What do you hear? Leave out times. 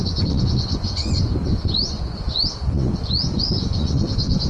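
Olive-backed sunbirds calling.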